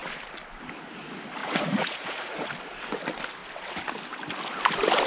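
A hooked coho salmon splashing and thrashing at the surface, in irregular short splashes over a steady water noise.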